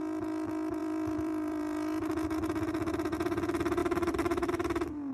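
Stock 2.8-litre VW VR6 engine held at high revs, steady at first. About two seconds in it starts stuttering rapidly as it bounces off the rev limiter. Near the end the throttle closes with a sharp exhaust pop and the revs fall away.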